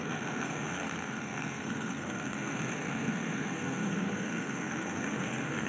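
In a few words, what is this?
MIG welder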